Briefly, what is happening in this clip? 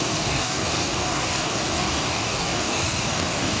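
Steady rush of water from a cascading mountain stream, an even noise with no breaks.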